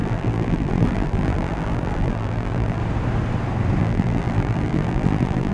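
KTM motorcycle engine running steadily at low road speed, heard from the rider's seat, with a steady low engine hum.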